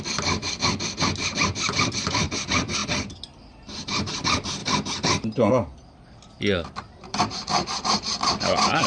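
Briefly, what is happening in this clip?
Jeweller's piercing saw cutting through a silver ring band: quick back-and-forth rasping strokes, stopping briefly several times. The band is being cut so the ring can be turned into a pendant.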